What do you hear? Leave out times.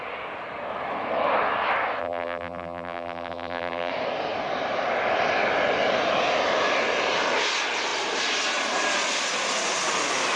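Panavia Tornado's twin RB199 turbofan jet engines growing louder as the jet approaches.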